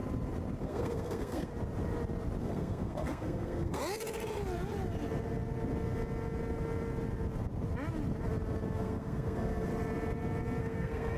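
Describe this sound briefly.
Yamaha XJ6's inline-four engine with an open, de-baffled exhaust, cruising at a fairly steady speed.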